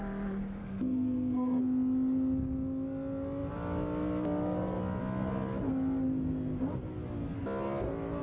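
Sports car engine heard from inside the cabin while lapping a racetrack, its note climbing steadily under acceleration and jumping in pitch several times as it changes gear.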